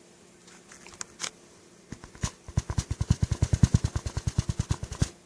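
Plastic gold pan with water and fine concentrate shaken rapidly, making fast, even sloshing pulses about ten a second for about three seconds that stop abruptly. A few light knocks come before it. The shaking settles the heavy gold to the bottom of the pan.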